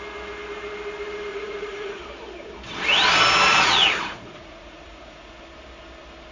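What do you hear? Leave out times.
A CNC router running an automatic tool change on an AMB FME-W spindle.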